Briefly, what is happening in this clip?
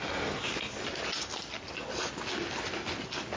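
Close-up eating sounds: chewing, with irregular light clicks and taps of utensils against dishes.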